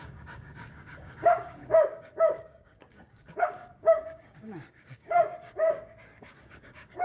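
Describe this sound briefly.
Rottweilers mating.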